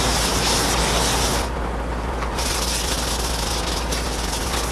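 A rag wiping denatured alcohol over a sanded resin and stabilized maple burl block: a steady rubbing hiss that thins out for about a second near the middle.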